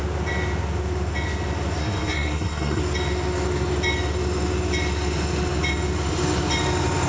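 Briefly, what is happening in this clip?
Amtrak passenger train led by a GE Genesis diesel locomotive passing at speed: a steady rumble of diesel and wheels on rail.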